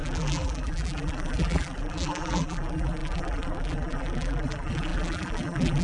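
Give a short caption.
Steady wind rumble on the camera's microphone while riding a Specialized Rockhopper mountain bike along a wet trail, with rolling tyre noise and a few brief hissing surges.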